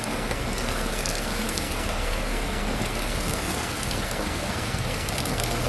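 Steady light rain hissing and pattering, with no distinct events, over a faint low hum.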